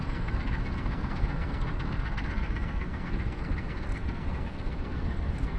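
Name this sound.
diesel locomotive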